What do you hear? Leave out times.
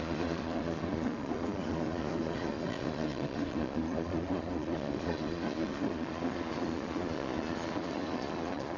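Freight train of tank cars and covered hoppers rolling past: a steady rumble and clatter of steel wheels on the rails, with faint clicks as the wheels cross the rail joints.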